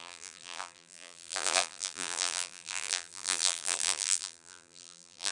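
Crinkly plastic candy wrapper rustling and crinkling as it is picked up and turned in the hands, busiest and loudest in the middle, with another short rustle near the end.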